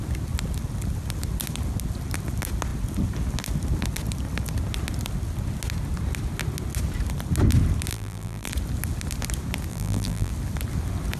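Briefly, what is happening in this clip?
Wood campfire crackling, with frequent sharp pops and snaps over the low noise of the flames.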